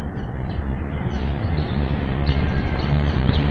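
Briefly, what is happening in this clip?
Outdoor ambience: a steady low rumbling noise with birds chirping now and then.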